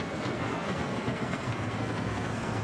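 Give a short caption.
Children's mini train ride with Mickey Mouse cars running along its circular steel track: a steady running noise of small wheels on the rails.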